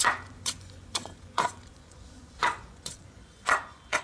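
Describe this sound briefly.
A broad-bladed chopping knife hacks through raw jackfruit into a wooden board.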